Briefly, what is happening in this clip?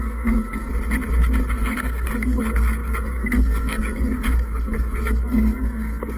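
Wind rushing over a moving camera's microphone as a deep steady rumble, with constant clattering and knocks from riding fast down a rough dirt forest trail.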